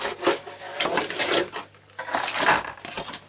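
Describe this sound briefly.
Packaging being handled: a cardboard box opened and a plastic tray of screwdrivers slid out and set down on a wooden bench, with rustling, crackling and irregular knocks.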